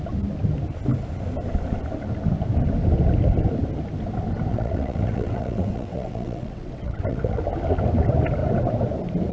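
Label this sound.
scuba bubbles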